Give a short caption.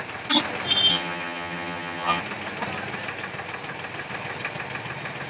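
A few sharp metal clanks.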